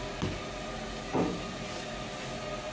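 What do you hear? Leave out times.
Irregular knocks and clatters of objects being handled and set down, about seven in all.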